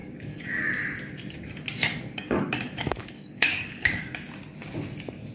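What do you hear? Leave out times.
Hands working on a plastic modular switch box: irregular clicks, taps and knocks from a screwdriver at the switch terminals and stiff wire being bent and pushed against the plastic plate.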